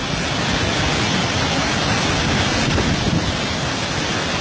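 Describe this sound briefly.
Mountain stream rushing in a steep white-water cascade over rocks: a steady, loud rush of water.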